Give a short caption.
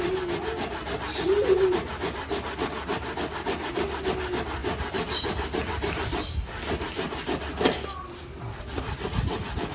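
Fresh coconut being grated by hand on a flat metal grater: a steady run of quick rasping strokes, pausing briefly now and then.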